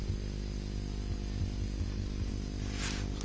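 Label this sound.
electrical hum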